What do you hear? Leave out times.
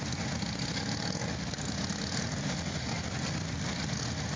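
Several police motorcycles running together at low speed as they weave in close formation, a steady, even engine sound.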